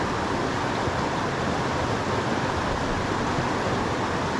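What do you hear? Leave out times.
A small mountain creek's water rushing steadily over rocks.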